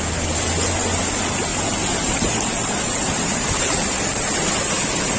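Fast-flowing muddy floodwater rushing and churning, a steady, even noise.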